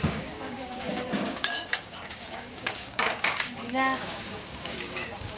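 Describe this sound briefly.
Dishes and metal utensils clinking and clattering in a run of sharp, ringing clinks, with voices chattering in the background.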